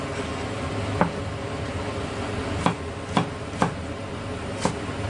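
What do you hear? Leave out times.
Kitchen knife cutting down through a peeled root onto a plastic cutting board, slicing it into thin strips.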